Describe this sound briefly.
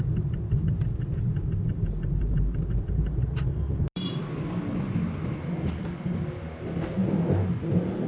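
Car cabin noise while driving in traffic: a steady low rumble of road and engine noise heard from inside the moving car.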